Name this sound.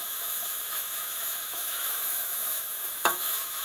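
frying food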